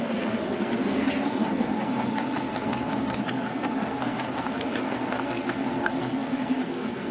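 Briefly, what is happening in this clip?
Top-loading washing machine running a wash.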